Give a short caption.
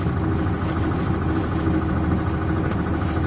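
1999 NovaBus RTS transit bus's Cummins ISC diesel engine running steadily, heard from inside the bus.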